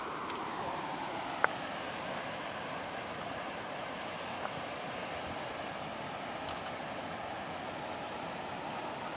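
Steady outdoor ambience: a continuous high insect buzz over an even rushing background noise, with one sharp click about one and a half seconds in.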